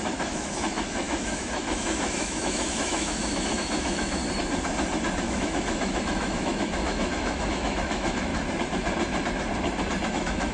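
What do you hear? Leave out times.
Long freight train of hopper cars, flatcars and open gondola wagons rolling past, its wheels giving a steady run of clicks on the rails.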